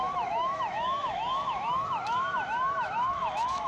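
Police vehicle siren in a fast yelp, about three quick pitch sweeps a second, with a second, slower wail rising and falling underneath it.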